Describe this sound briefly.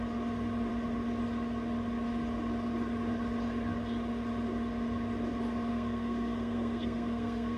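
Egg incubator's fan running with a steady, unchanging hum.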